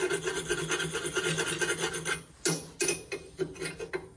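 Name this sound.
chisel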